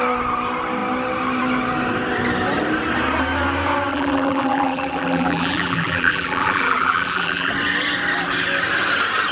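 Cars drifting and spinning donuts, tyres squealing continuously over their running engines.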